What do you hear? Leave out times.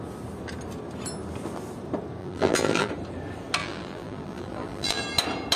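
Metal clinking and tapping as a steel hydraulic filter bowl is handled on a concrete pump.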